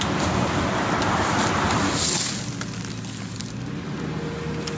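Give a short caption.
Truck engine running steadily as it slowly pulls a deer's hide off the hanging carcass, with sharp crackling pops as the hide tears away from the meat.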